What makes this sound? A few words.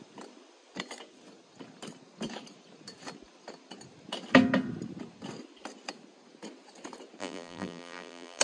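kitchen utensils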